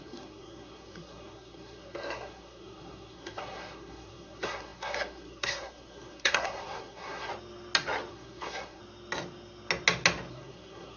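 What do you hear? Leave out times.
A spatula scraping and knocking against a saucepan and bowl as cooked black beans are scraped into the pot and stirred.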